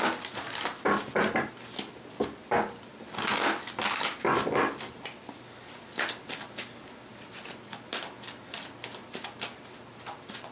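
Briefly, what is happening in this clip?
Tarot cards being shuffled by hand.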